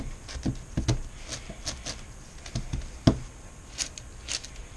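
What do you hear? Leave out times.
Plastic layers of a MoYu Meilong 10x10x10 puzzle cube being turned one-handed during edge pairing.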